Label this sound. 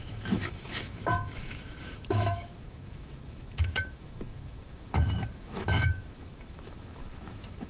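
stones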